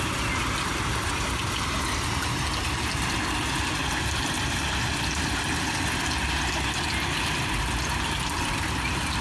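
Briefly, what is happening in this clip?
Steady rain falling, with water trickling and pouring.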